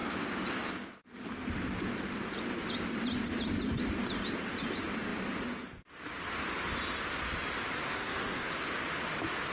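Outdoor ambience with a steady background hiss, over which a small songbird sings a fast run of short descending notes between about two and five seconds in. The sound drops out briefly twice, at edits.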